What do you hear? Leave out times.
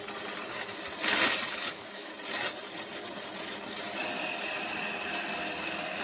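Drill press with a Forstner bit running steadily and boring into pallet wood.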